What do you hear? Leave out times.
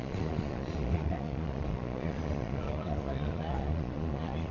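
Inside an R160A subway car running between stations: a steady, loud rumble and rattle of the wheels on the track.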